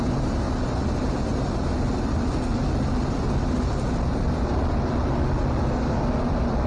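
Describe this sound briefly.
Steady loud drone of grain-elevator machinery while shelled corn pours from a hopper-bottom grain trailer through the receiving-pit grate during unloading.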